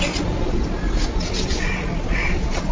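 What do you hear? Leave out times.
Small knife scraping and cutting the skin off a raw green banana.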